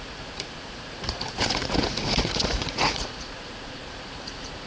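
Ridged potato chips crackling and crunching as they are handled and bitten, in a burst of crisp crackles from about a second to three seconds in.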